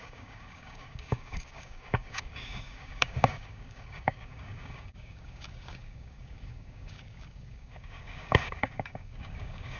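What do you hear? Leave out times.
Wind and water noise on a small boat at sea, a steady low rumble, with irregular knocks and clicks from handling a baitcaster reel, line and the boat's gear.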